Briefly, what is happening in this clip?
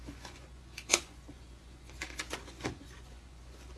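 Scattered small clicks and taps of a plastic zip tie being fed through drilled holes in a plastic laundry jug.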